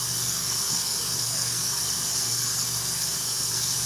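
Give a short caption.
A steady electric motor hum with a strong high hiss, unchanging throughout.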